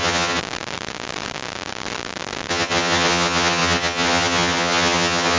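Dense, irregular crackle of clicks from a radiation detector counting the weakly radioactive thoriated tungsten welding electrode, the random spacing typical of radioactive decay.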